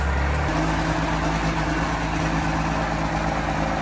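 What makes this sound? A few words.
truck engine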